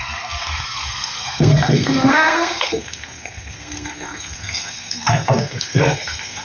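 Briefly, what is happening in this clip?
Batter-coated banana flower florets sizzling as they deep-fry in hot oil in a pan.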